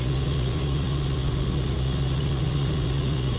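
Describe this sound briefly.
Helicopter in flight, its rotor and engine running steadily: a loud, even drone with a strong low hum and a fainter high whine.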